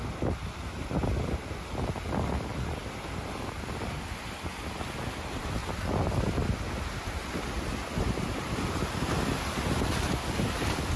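River rapid rushing and churning around a raft, growing louder about halfway through as the boat enters the white water, with wind buffeting the microphone.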